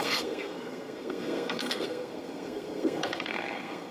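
A coin spinning and clattering on a wooden tabletop, heard as three short bursts of rapid rattling clicks.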